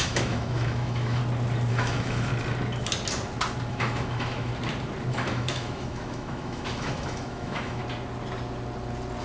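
LiftMaster 3280 garage door opener closing the door: the motor hums steadily while the trolley and door run down the rail with a light rattle, after a crunch as it starts. The motor unit has been lowered to spec to cut the trolley rattle, leaving just one crunch.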